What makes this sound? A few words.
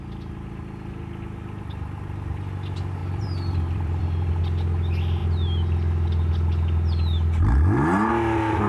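car engine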